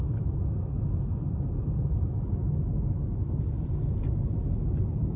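Steady low rumble of a car driving at road speed on a wet highway, heard from inside the cabin.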